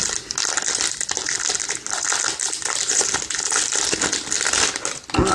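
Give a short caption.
Shiny foil wrapper of a cranberry cereal bar crinkling and crackling as it is torn and peeled open by hand, an irregular run of crackles with a few short pauses.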